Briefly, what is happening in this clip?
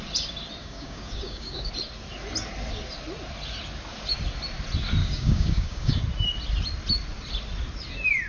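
Small birds chirping and calling here and there.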